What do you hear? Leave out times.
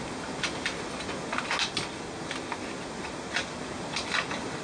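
Scattered small clicks and taps of hands handling the plastic and metal parts of an opened HP G60-230US laptop.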